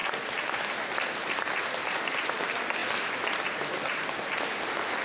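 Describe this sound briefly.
Audience applauding: a dense, steady clapping that keeps up without a break.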